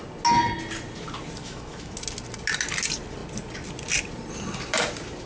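An egg tapped on the rim of a stainless steel mixing bowl: a sharp crack with a short metallic ring about half a second in. A few softer clicks and taps follow as the shell is pulled open over the bowl.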